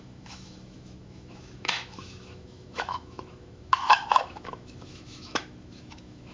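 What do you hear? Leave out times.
Small wooden Japanese-style toolbox being handled.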